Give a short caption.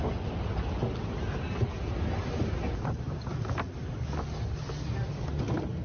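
Steady low rumble and hiss of a busy store's background noise.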